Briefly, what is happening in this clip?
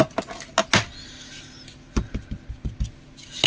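Clear acrylic stamping block and stamp being handled on a craft mat.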